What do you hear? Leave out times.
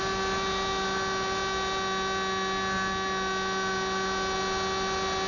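Phantom FX61 flying wing's electric motor and pusher propeller whining steadily at high throttle, heard from the onboard camera with wind rushing past.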